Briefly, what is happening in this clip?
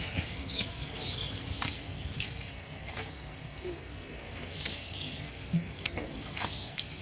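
An insect chirps in a steady, evenly pulsing high trill throughout.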